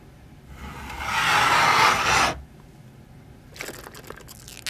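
A person drinking through a straw: a long, noisy slurp lasting about two seconds that stops abruptly, then a few short sucking crackles near the end.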